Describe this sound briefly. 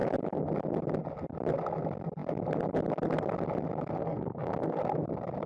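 Hurricane eyewall winds, over 150 mph, blasting across a storm-surge camera probe's microphone: loud, unbroken wind noise, with constant sharp ticks and knocks of rain, spray and debris striking the housing.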